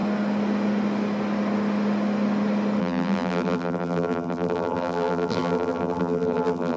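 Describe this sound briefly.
Steady drone of a car ferry's machinery, with a strong low hum.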